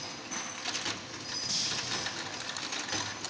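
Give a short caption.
Flow-wrap packing machine with an automatic feeder running.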